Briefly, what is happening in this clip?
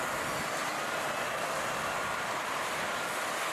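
Continuous motorway traffic noise.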